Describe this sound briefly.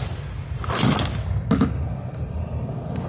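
Dry bamboo stalks, leaves and brush rustling and crackling as a person pushes through a thicket on foot, with irregular sharp snaps and cracks.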